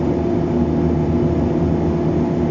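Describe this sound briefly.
Twin Garrett TPE331 turboprop engines of a BAe Jetstream 32, heard from inside the cabin, running steadily. It is an even drone with a few constant pitched tones that do not change.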